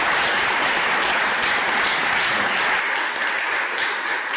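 Audience applauding steadily, easing off near the end.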